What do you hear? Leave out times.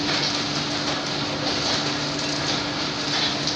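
Cement bag-packing machinery and a belt conveyor running: a steady industrial din with a constant hum, broken by scattered sharp clacks and knocks.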